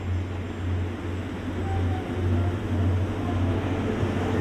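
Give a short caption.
JR Central KiHa 25 diesel railcar pulling out of the station.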